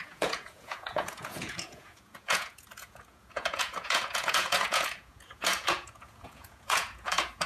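Irregular plastic clicks, knocks and rattles of a Dyson DC11 turbo tool being handled and taken apart by hand, with the vacuum switched off. The clicks come in clusters, busiest about three and a half to four and a half seconds in.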